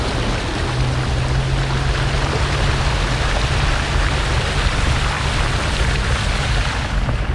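Flood water spraying and rushing off a Volvo's front wheel and against its wheel arch as the car drives steadily through the water, with a low engine hum underneath. The splashing thins out near the end as the car leaves the water.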